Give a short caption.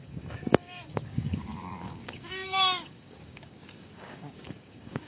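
Sheep in a flock bleating.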